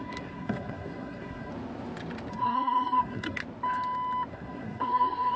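Jeep Wrangler's dashboard warning chime beeping three times, even half-second beeps at one pitch about every 1.2 seconds, starting a little over halfway in. Before the chime there are light clicks from hands handling the wiring connector at the steering column, over a steady low hum.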